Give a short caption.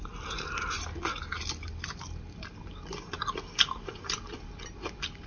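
Chewing and crunching of a crispy fried spring roll: crisp bites into the wrapper and chewing of the sprout filling, with many short crackles.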